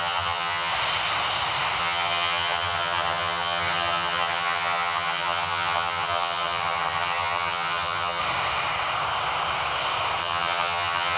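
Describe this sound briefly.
BAC Lightning F.6's Rolls-Royce Avon turbojets running steadily on a ground run.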